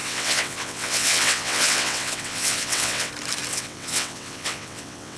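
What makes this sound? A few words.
plastic sheet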